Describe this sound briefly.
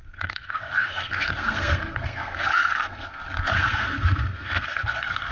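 Tandem paraglider landing on snow.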